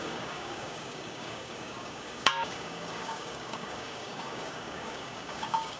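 Two spatulas scraping and knocking against a large flat iron pan as sauced fried pork pieces are tossed, over a steady hiss. A sharp clack about two and a half seconds in, with a brief ring, is the loudest sound, and a smaller ringing knock comes near the end.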